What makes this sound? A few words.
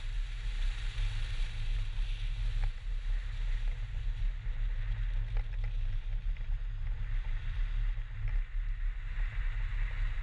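race car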